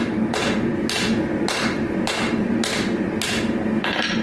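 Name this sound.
hammer and anvil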